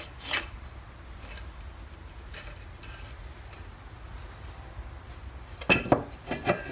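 Light metal-on-metal clicks and clinks from Cub Cadet steering column parts, the steering shaft and its bearing races, being handled and slid into the cast housing. A few faint clicks come first, then a quick cluster of sharper clicks about five and a half to six and a half seconds in.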